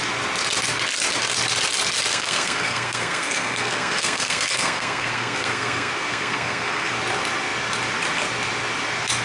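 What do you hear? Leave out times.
Handling noise from a camera body being fiddled with by hand: two spells of rustling and light clicks.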